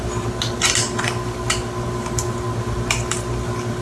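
A handful of light, scattered clicks and ticks as a monopod's quick-release plate is fitted and screwed onto the underside of a DSLR camera, over a faint steady hum.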